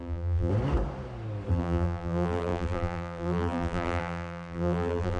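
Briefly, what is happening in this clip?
Audi RS5's 2.9-litre twin-turbo V6, heard from behind at the exhaust, being blipped while stationary.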